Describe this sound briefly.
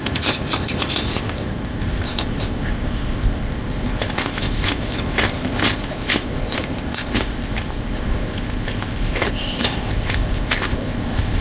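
Metal spoon scraping and crunching through crushed ice in a bowl, with many irregular sharp crunches.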